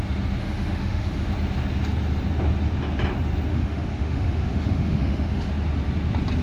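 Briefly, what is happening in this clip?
Heavy dump truck's diesel engine running steadily while the tipper body is raised, with several short sharp sounds over the drone.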